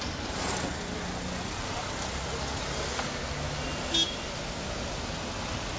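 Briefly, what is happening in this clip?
A car pulling away through steady road traffic noise, with engine rumble throughout.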